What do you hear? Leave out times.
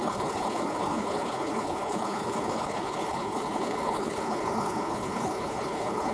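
Handheld propane torch burning with a steady rushing flame, heating a small steel part held in pliers to red hot for oil blackening.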